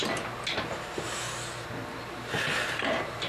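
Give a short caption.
A woman breathing hard through leg-extension reps on a home weight bench.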